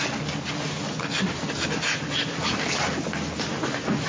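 Puppies wrestling on a fabric sheet: faint scuffling and rustling of paws and bodies on cloth, with a few small puppy sounds.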